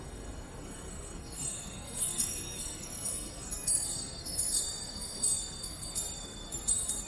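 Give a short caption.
Wind chimes tinkling irregularly, many light high-pitched strikes ringing over a steady low rush of noise.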